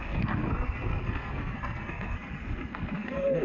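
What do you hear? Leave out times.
Wind rushing over the helmet camera's microphone and mountain bike tyres rolling over a wet gravel trail, with knocks and rattles from the bike on the rough ground.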